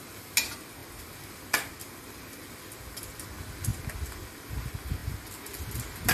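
Metal tongs clicking against a cast-iron pot and a metal tray as beef cheeks are lifted into the pot: a few sharp clicks about a second apart, and another near the end. A low rumble runs under the second half.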